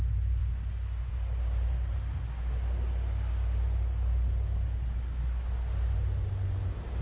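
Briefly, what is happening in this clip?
Steady low rumble of a Sea Ray cruiser's Mercruiser 7.4 L (454) inboard engines underway, with a hiss of wind and water on top.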